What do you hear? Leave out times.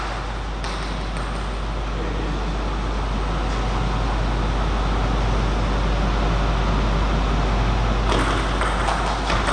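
Table tennis ball clicking off the paddles and the table in short bursts of rally.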